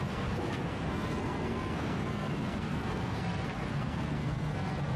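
Steady traffic noise from a busy city road, with cars and motorbikes passing.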